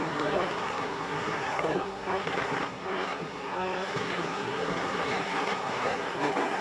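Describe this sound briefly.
Holden Commodore burnout car's engine held at high, steady revs, dipping briefly a few times, over the screech of its spinning rear tyres.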